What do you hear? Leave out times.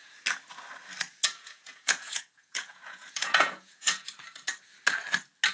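Tech Deck fingerboard clacking on a wooden table and a toy bench as it is flipped, landed and ground.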